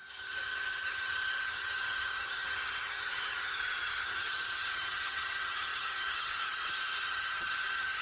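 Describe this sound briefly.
Remington D3010 hair dryer running steadily on its cool setting, a rush of air with a steady high whine, blowing wet acrylic paint across a canvas.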